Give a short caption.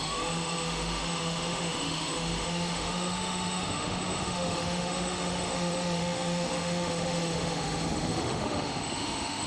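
Multirotor octocopter's motors and propellers whirring steadily in flight, the pitch drifting slightly up and down as the throttle changes.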